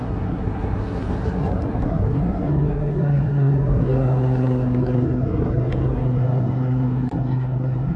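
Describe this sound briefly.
Road traffic from the adjacent highway: a steady wash of passing-car noise.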